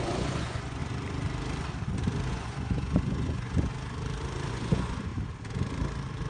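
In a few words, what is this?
scooter engine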